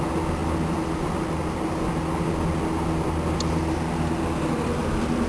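Vintage Lakewood K-223 box fan running steadily on medium speed: an even rush of air from the blades over a steady low motor hum.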